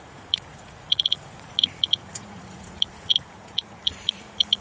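Geiger counter clicking at random intervals, about seventeen sharp high clicks in five seconds, some bunched in quick runs. It is counting radiation on a car hood after rain at roughly 150 to 170 counts per minute, a rate the owner calls not normal against a background of about 40. A faint low hum comes in about two seconds in.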